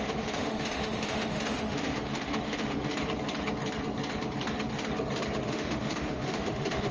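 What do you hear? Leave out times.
LSD 700B automatic high-speed paper bag making machine running in production, a fast, even mechanical clatter over a steady motor hum.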